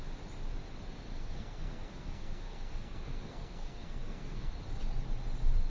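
Low rumble on the camera's microphone, swelling about four and a half seconds in as the camera is moved, with a faint steady high tone behind it.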